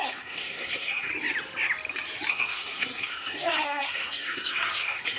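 Birds chirping again and again, with short, quick high chirps coming in clusters and a few lower sliding calls mixed in.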